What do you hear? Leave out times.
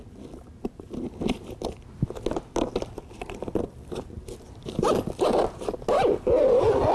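Zipper being pulled along the seam that joins the pieces of a BedTred Ultra truck bed liner, with scattered clicks and handling noise from the mat.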